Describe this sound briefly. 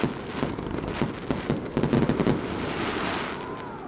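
Aerial fireworks shells being fired and bursting in a rapid barrage.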